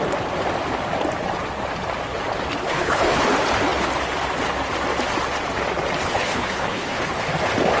烏石鼻, Taiwan - the waves and Thunder
Sound of the waves, Thunder sound
Zoom H2n MS +XY